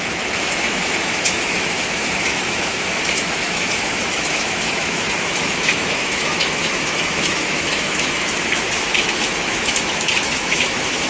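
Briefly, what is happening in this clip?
Steady rain falling on broad banana leaves and palm fronds.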